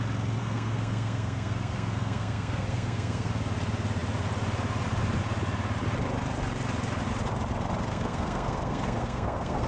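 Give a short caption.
ATV engine running at a steady speed as the quad is ridden, loud and close, a constant low hum.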